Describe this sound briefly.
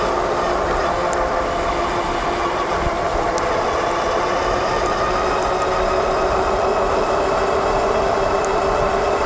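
Super73 RX electric bike riding at cruising speed.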